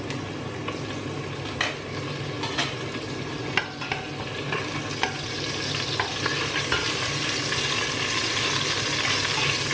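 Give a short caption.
Sliced garlic sizzling in olive oil in a stainless steel saucepan.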